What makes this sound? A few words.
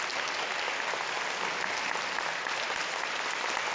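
applause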